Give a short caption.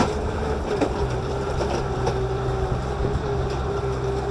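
Kubota M6040SU tractor's diesel engine running steadily under load while pulling a disc plow through the soil, with a steady whine over it. A few knocks stand out now and then.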